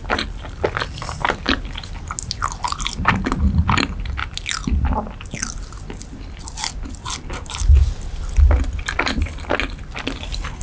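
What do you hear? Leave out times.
Close-miked chewing of soft dark chocolate cheesecake: irregular wet clicks, smacks and small crackles from the mouth, with a few soft low thumps.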